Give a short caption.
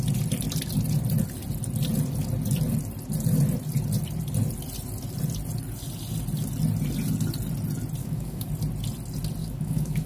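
Tap water running into a stainless steel sink and splashing as raw chicken thighs are rubbed and rinsed under the stream.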